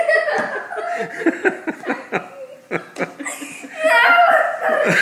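People laughing in repeated short bursts, loudest and highest a little past three and a half seconds in.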